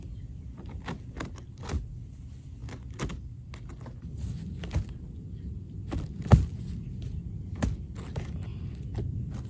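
Hands scuffing and rustling on woven plastic landscape fabric and poking into soil while setting zinnia sprouts into planting holes. A scatter of soft scrapes and clicks, with one sharper knock about six seconds in, over a low steady rumble.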